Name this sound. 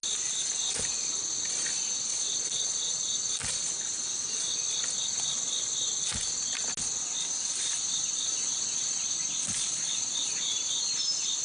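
machete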